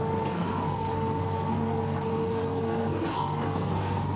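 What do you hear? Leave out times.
Amphibious excavator's diesel engine running steadily under load, with a steady hydraulic whine over the engine rumble, as the bucket digs through flooded ground.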